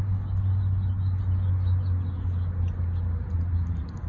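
Steady low mechanical hum, with faint scattered clicks of a dog chewing a raw chicken leg quarter.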